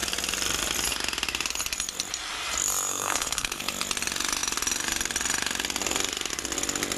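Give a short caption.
Electric demolition breaker hammering continuously into old concrete foundation that is 300 mm thick and reinforced with steel mesh.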